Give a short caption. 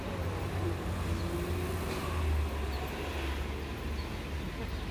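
City street traffic: a steady low rumble of passing cars.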